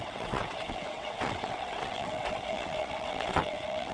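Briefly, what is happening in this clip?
MEMU electric train running along the line, heard from its open doorway.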